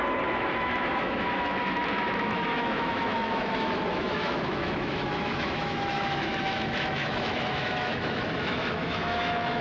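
Boeing 777-300ER's twin GE90 jet engines at takeoff power on departure: a loud, steady rumble with a high whine slowly falling in pitch.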